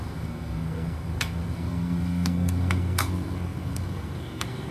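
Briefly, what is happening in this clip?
Plastic latch clips on a car's air filter housing being snapped shut, about seven sharp clicks, over a steady low hum.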